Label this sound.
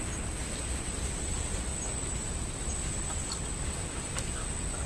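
fishing gear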